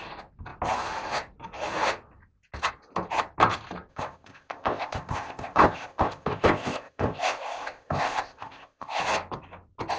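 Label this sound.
trowel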